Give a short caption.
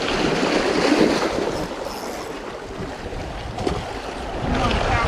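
Small waves washing and splashing against jetty rocks.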